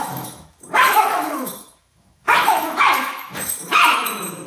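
Miniature schnauzer barking with a toy held in its mouth: four drawn-out barks, each about a second long and falling in pitch.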